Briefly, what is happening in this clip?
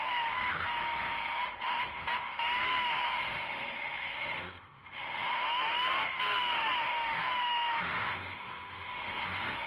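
Compact demolition-derby car's engine, heard loud from inside the car, running hard and revving up and down several times over a steady mechanical racket.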